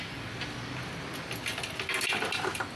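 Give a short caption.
Small stones scooped from the ground and dropped into an empty metal Yamaha motorcycle fuel tank, clinking and rattling against the metal. The pebbles are being loaded so they can scour the rust out of the tank.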